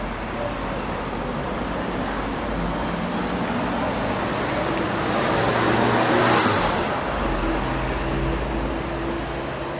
Fullmoon Nachtspaziergang Part IV
Fullmoon on Istanbul, walking uphill to Şişli passıng the mysterious empty blue skyskrapers, shadowing a bit of silence into the street.